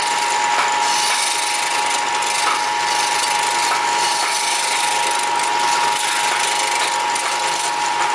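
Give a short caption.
Wood lathe running with a hand-held gouge cutting and scraping the inside of a spinning wooden blank, a continuous hiss of cutting over the lathe's steady whine.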